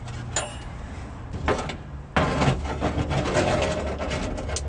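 Handling noises as a compression tester's hose and fitting are moved around an engine bay: a sharp click about half a second in, then knocks and rustling that grow louder about halfway through, over a steady low hum.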